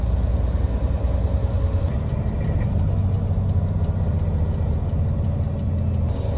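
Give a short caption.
2004 Volvo VN semi truck's diesel engine running under way, heard from inside the cab along with road noise. The sound dips briefly a few times.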